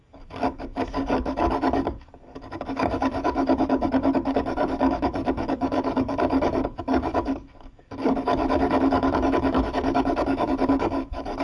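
A small hand-held saw blade sawing through a boat's fiberglass pontoon skin with quick back-and-forth rasping strokes. The strokes stop briefly about two seconds in and again for about a second around eight seconds.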